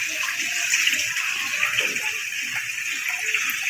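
Water poured off soaked rice from a steel bowl into a steel colander, splashing in a steady stream.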